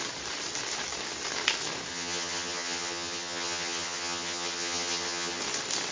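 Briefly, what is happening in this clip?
Water dripping and light rain falling: a steady soft hiss with many small drops ticking, and a few louder drips here and there.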